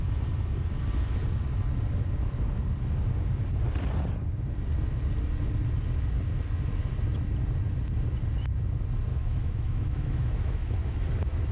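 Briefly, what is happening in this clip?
Wind buffeting the microphone of a moving motorcycle, a loud steady rumble over road and traffic noise.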